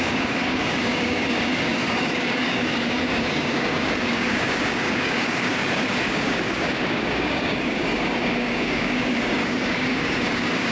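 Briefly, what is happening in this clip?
BNSF freight train rolling past at speed: a loud, steady rumble of steel wheels on rail with clickety-clack and a constant hum.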